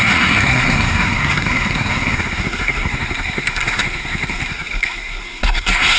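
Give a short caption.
ATV engine running over a rough rocky trail, its speed rising and falling as the throttle is worked.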